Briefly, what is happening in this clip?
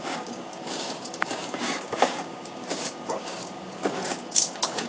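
A small blade slicing through packing tape along the top seam of a cardboard box, with irregular scratches, ticks and taps of hands on the cardboard.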